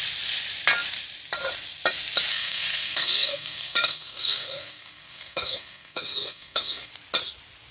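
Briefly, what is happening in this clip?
Vegetables sizzling in oil in a hot steel wok, with a metal wok spatula scraping and clinking against the pan as it stirs.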